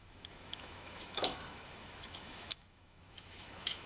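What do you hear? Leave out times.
An American Shorthair cat's claws and paws clicking and tapping on a wooden floor and a door stopper as it bats at the stopper. Scattered sharp clicks.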